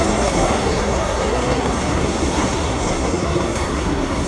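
Freight cars of a CSX mixed freight rolling past: a steady rumble of steel wheels on rail, with a faint high-pitched wheel squeal over it.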